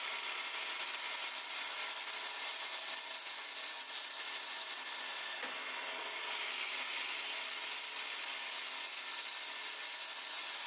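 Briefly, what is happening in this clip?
Metal lathe turning a wooden handle blank, the cutting tool peeling off wood shavings with a steady, loud rasp. The cutting comes in two runs with a short pause between them, and a faint whine rises as each run starts and falls as it stops.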